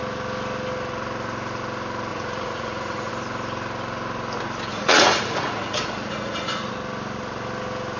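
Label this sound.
pile driver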